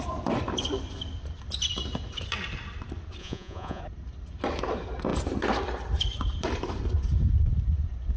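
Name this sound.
tennis ball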